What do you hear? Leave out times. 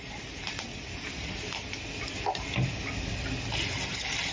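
A tempering of mustard seeds, cumin, curry leaves and dried red chillies sizzling in hot oil in a kadai, with scattered crackles and a couple of louder scrapes against the pan.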